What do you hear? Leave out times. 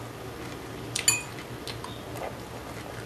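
A person chewing a mouthful of salad, with a metal fork clicking and scraping against a ceramic bowl about a dozen times; several of the fork strikes leave the bowl ringing briefly.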